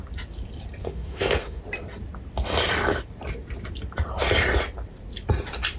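Close-miked, wet eating sounds in about five short bursts: rice mixed with dal squished by hand and eaten, with chewing.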